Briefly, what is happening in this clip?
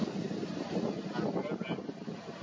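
Low, indistinct voices inside a car over a steady vehicle engine idle, with scattered clicks and knocks from handling.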